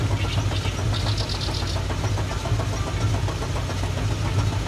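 A car engine running steadily at low speed.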